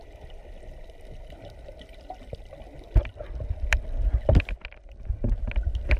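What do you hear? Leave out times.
Muffled underwater sound picked up by a camera held below the surface: a constant low rumble of moving water with many scattered clicks and crackles, swelling louder a few times.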